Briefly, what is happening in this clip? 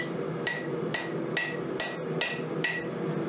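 Hand hammer striking red-hot steel on the face of a Vevor 132-pound anvil while a knife blank is forged.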